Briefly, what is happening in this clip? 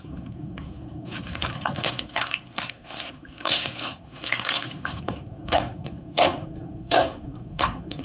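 Slime being poked, pressed and stretched by hand, giving a run of sharp, sticky clicks and pops.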